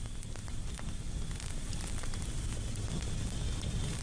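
Steady low rumbling noise dotted with irregular sharp crackles, several a second.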